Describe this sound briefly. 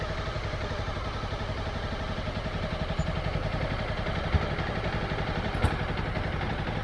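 Motorcycle engine running steadily at low revs, with a few short sharp knocks and clicks.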